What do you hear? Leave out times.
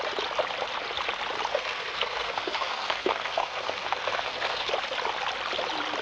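Small stream splashing and pouring over stones in a steady rush.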